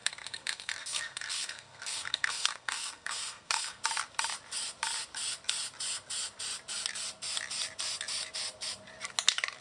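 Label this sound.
spray paint can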